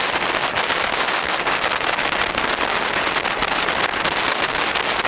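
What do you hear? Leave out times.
Ivatt steam locomotive running along the line, heard from the footplate with wind rushing over the microphone: a loud, steady rush.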